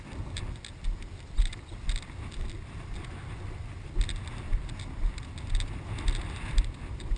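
Footsteps swishing through knee-high wet pasture grass, a brushing rustle about every half second, with wind buffeting the microphone in a low rumble.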